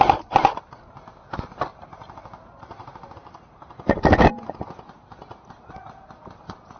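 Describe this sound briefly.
Airsoft STG-44 replica electric rifle (AEG) firing short bursts of rapid shots.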